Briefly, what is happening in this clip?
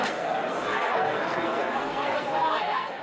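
Audience chatter.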